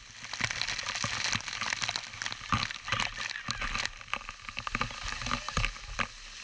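Waterfall water pouring down onto the camera: a loud, dense crackle of drops striking it close up over the steady rush of falling water.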